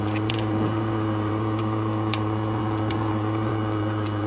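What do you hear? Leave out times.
Small household ultrasonic cleaner running with coins in its water tank: a steady electric buzzing hum.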